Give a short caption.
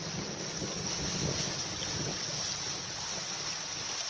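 Strong wind buffeting the microphone aboard a sailing catamaran under way, with the sea washing past the hulls.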